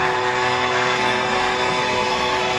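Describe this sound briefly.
Gold Exorcist gold recovery machine running steadily: a continuous motor hum with several steady tones over a noisy wash.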